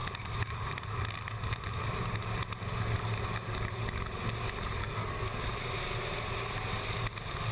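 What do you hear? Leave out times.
Race car engine running hard at speed on a short oval track, heard from onboard the car. It is loud and continuous, with small swells as the car goes through the turns.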